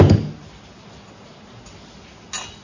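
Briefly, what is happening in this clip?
Scattered clicks and clinks of small metal tools and parts handled on a chainsaw being reassembled at a workbench.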